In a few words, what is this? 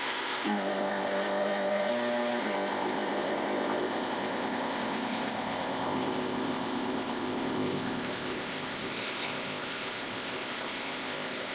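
bandsaw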